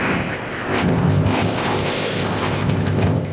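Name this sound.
vehicle fire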